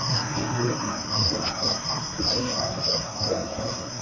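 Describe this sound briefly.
Crickets chirping.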